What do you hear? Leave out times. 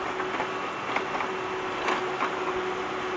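Tractor digging.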